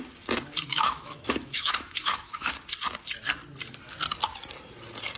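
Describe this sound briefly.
Thin ice cubes being bitten and chewed: a dense run of sharp cracks and snaps, with a stretch of grinding crunch later on.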